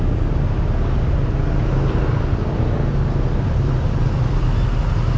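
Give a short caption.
Street traffic noise: a steady low engine rumble and road noise from passing vehicles.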